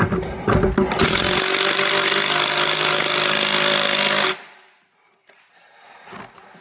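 A few handling knocks, then a cordless impact driver runs steadily for about three seconds, driving a stud screw through the tire tread until the washer behind it is pulled down tight, and stops suddenly.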